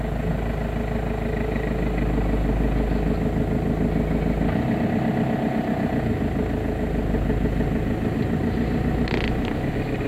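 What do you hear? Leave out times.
Car engine running at low speed in stop-start traffic, heard from inside the cabin as a steady low hum with a few light clicks.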